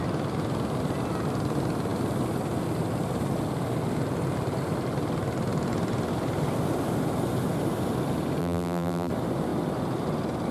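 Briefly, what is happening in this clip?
Fishing-boat engines running steadily out on the water, a continuous even drone with a fast flutter and no change in level.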